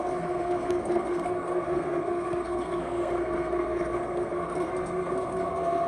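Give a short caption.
Electric motorized shopping cart driving along, its drive motor giving a steady whine made of several held tones.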